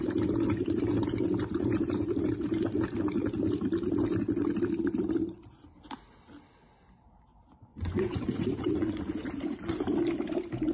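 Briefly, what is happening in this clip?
Breath blown through a plastic tube into water, bubbling steadily in three long exhalations with short pauses between: a blow-bottle breathing exercise for the lungs.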